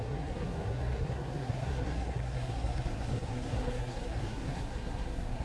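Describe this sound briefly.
Piper Archer II's four-cylinder Lycoming O-360 engine and propeller droning, heard from inside the cockpit on final approach. The drone shifts in pitch a few times, over a steady hiss of air and rain rushing past the airframe.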